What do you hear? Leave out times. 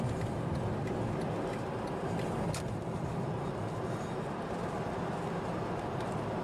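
Steady rumble of a car's tyres and engine heard from inside the cabin while driving at road speed, with a few light clicks.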